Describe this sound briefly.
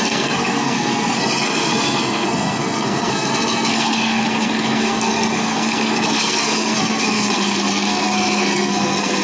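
Diesel engine of an Ajax self-loading concrete mixer running steadily under hydraulic load.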